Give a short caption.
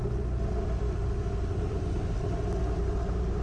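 Motorbike running at a steady cruising speed: a constant engine hum with road and riding noise, the level unchanging throughout.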